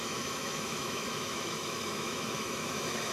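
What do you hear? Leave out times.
Handheld gas torch burning with a steady hiss, its flame heating a copper pipe coupling to sweat-solder the joint.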